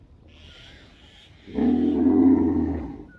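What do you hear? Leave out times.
Gir cows mooing.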